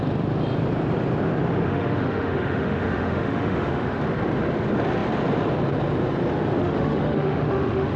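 Steady city street traffic, with motorbike and car engines running and a continuous low rumble, heard from a moving vehicle.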